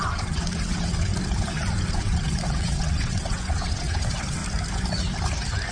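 Steady trickling, running water, with a few faint short chirps now and then.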